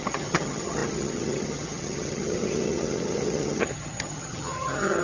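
A cat's claws scratching at a board, a few sharp clicks, then one short meow near the end.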